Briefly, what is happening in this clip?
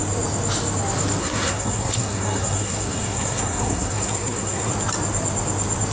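A cricket trilling steadily at a high pitch.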